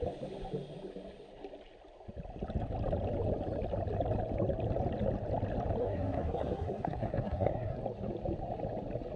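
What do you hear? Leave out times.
Scuba diver breathing through a regulator, heard underwater.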